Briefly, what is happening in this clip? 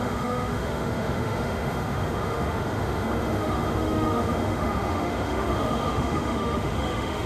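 A Case IH 8250 combine and a Case IH Magnum tractor pulling a grain cart run together at harvest, a steady heavy-machinery drone.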